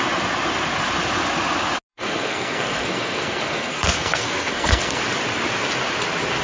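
Steady rush of water, broken by a brief total dropout a little over one and a half seconds in, with three sharp knocks about halfway through.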